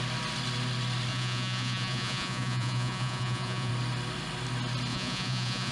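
Riding lawn mower engine running steadily while mowing, a constant drone with no change in pace.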